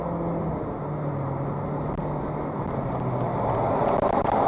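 Car engine and tyre road noise heard from inside the cabin while driving at motorway speed. The engine note drops in pitch about a second in and fades out, while the road noise grows louder near the end.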